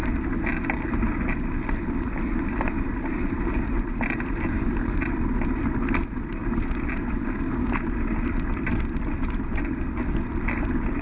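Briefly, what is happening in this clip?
Bicycle riding along a dirt trail: a steady low rumble of tyres and wind, with frequent small rattles and clicks from bumps in the track.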